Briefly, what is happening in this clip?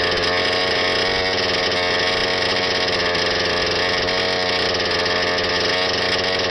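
Two-stroke petrol engine of a Reeley Carbon Fighter RC car, breathing through an aftermarket HPI Baja 5B loud pipe, running steadily near idle with its pitch wavering slightly.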